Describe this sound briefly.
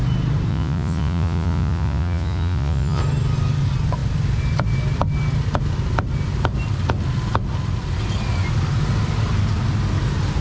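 Steady low rumble of street traffic.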